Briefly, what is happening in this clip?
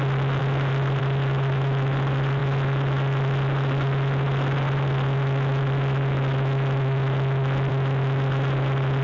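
Radio-controlled model Pilatus Porter's motor and propeller running steadily in flight at an almost constant pitch, with no change in throttle. It is very loud and close up, heard through a camera mounted on the plane.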